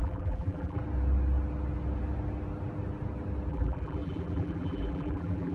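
Steady low rumble with a constant mechanical hum, with a faint brief high tone about two-thirds of the way in.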